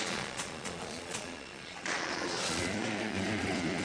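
1964 Mercury Marauder's 428 big-block Ford FE V8 being started: starter cranking with a few sharp knocks, then the engine catches about two seconds in with a loud burst and settles into steady running.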